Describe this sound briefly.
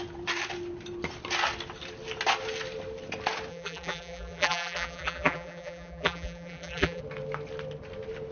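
Irregular clinks and knocks of broken concrete and hollow-block chunks from a tomb niche's sealed front being worked loose by hand and dropped onto the rubble pile.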